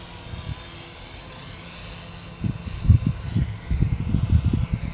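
GooSky Legend S1 small electric RC helicopter hovering low: a steady high motor and rotor whine whose pitch dips and climbs back near the end as the throttle changes. Irregular low rumbling comes in from about halfway.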